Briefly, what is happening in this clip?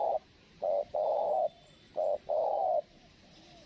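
Spotted dove cooing.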